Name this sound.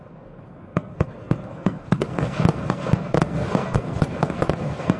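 firework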